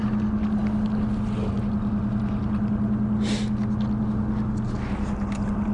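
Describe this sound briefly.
Steady low mechanical hum from a motor aboard a small fishing skiff, holding two tones.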